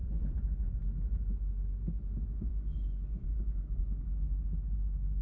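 Car cabin rumble while driving slowly on an unpaved dirt road: a steady low drone of engine and tyres, with a few short knocks from the car jolting over the rough surface.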